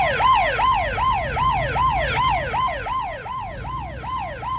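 Ambulance siren on a fast yelp: about two and a half rising-and-falling wails a second, over a low rumble, growing fainter toward the end as the ambulance pulls away.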